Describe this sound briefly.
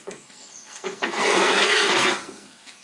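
Stainless steel pot, its lid and a knife knocking and clinking on a wooden table, many short sharp strikes.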